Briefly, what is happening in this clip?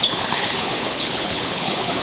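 Badminton rally over a steady rushing noise: brief squeaks of sports shoes on the court floor and a few faint racket hits on the shuttlecock.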